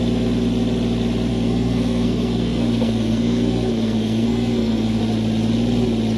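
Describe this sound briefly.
Tractor engine running at a steady speed, its note wavering slightly, with a few short knocks.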